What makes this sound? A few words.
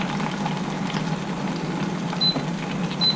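hob beeper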